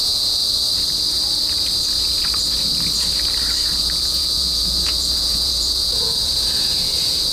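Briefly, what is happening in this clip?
Insects chirring steadily at a high pitch.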